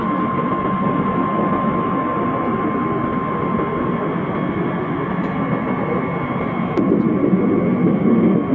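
B-52 Stratofortress's eight jet engines at takeoff power as the bomber lifts off and climbs: a steady roar with a high whine, growing louder near the end.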